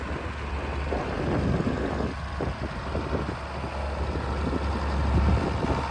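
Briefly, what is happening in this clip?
John Deere 4010 loader tractor's six-cylinder engine running at a steady low speed as the tractor is driven around, with a few sharp knocks.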